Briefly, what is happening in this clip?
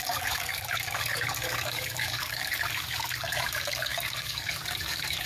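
Small cascade of water trickling over rocks and splashing steadily into a garden pond.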